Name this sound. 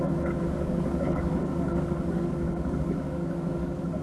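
boat engine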